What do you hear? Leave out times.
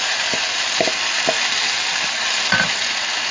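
Food frying in hot oil in a pan: a steady sizzle with scattered crackling pops.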